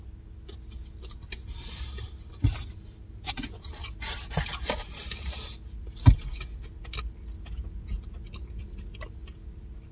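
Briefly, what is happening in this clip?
Close-up chewing of a mouthful of fried chicken sandwich, mixed with scattered crinkles of a foil sandwich wrapper being handled.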